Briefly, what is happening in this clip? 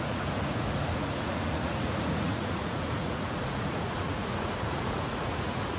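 Swollen, muddy floodwater of a river rushing past in a steady, even rush of water.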